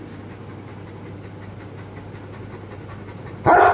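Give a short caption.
Large dog panting steadily.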